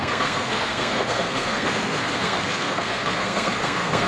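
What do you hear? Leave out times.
Metre-gauge steam locomotive under way, heard from its cab: a loud, continuous noise of the running engine and its wheels on the track, with a fast repeating beat.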